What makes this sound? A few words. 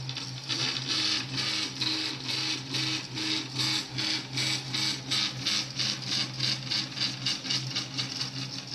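3D printer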